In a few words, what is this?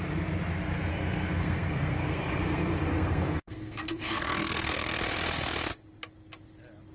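impact wrench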